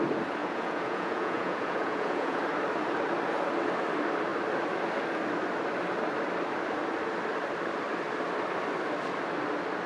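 Hand-held eraser rubbed back and forth across a whiteboard, wiping it clean, making a steady rubbing noise.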